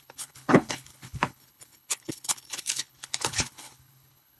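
Hands handling a high-heel shoe and a Shoe Gummi gel heel pad while fitting the pad: scattered soft knocks, clicks and rustles. The loudest are three knocks, one under a second in, one about one and a half seconds in, and one about three and a half seconds in.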